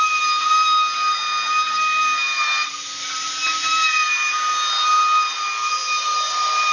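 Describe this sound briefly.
Electric trim router running at high speed with a high whine, cutting into a wooden beam; in the first stretch its pitch repeatedly dips and recovers as the bit takes load.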